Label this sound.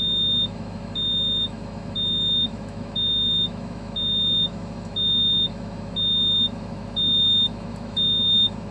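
warning buzzer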